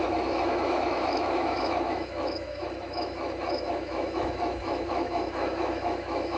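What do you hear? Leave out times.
Large-scale garden-railway model geared (Shay-type) steam locomotives running on track.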